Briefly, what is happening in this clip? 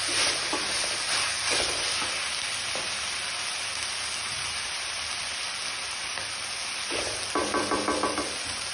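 Sliced onions and green peas sizzling in oil in a kadhai.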